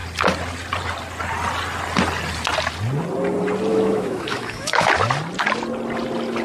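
Rocks thrown into a shallow river, splashing several times in quick succession, to drive fish toward a mosquito net. Behind them a motor's hum rises in pitch twice and then holds steady.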